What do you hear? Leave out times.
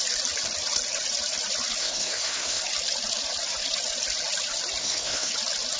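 Steady hiss of water splashing onto the surface of a koi pond.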